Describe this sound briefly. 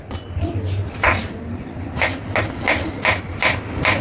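Kitchen knife slicing a tomato on a wooden cutting board.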